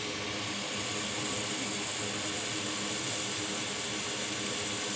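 Hot air rework station blowing steadily: an even rush of air with a low hum, heating solder to seat small surface-mount parts on a laptop logic board.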